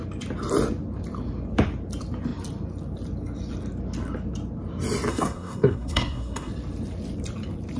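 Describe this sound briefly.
Eating Korean thin noodles in anchovy broth: a few short slurps and chewing, with chopsticks and a metal spoon clicking against the bowl now and then.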